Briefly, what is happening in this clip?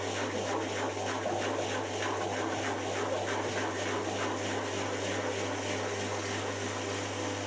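Miele Professional PW6055 washing machine drum turning through one wash rotation: steady motor hum with water and wet laundry sloshing and tumbling.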